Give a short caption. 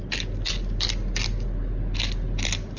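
Hand-twisted pepper mill grinding.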